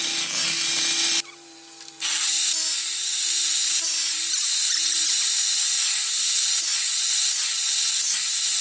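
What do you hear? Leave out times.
Table saw cutting a row of box-joint slots in a board. A few light clicks come first as the wooden jig is set.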